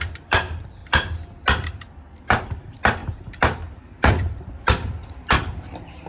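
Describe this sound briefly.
A kukri being batoned down through a standing piece of wood.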